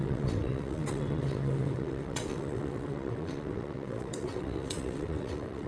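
Metal knitting needles clicking and scraping irregularly as stitches of fabric strip are worked. A low hum fades out about one and a half seconds in.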